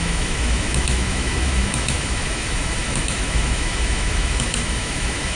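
Computer mouse clicking five times, each click a quick pair of sharp ticks, roughly a second apart, over a faint steady hum.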